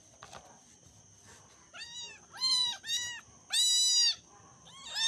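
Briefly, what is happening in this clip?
Young kittens mewing.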